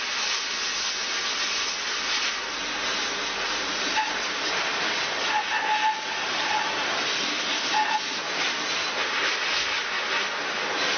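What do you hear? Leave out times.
Sandblasting gun fed from a sandblaster pot, blasting abrasive grit onto a moped's metal frame: a loud, steady hiss of air and grit.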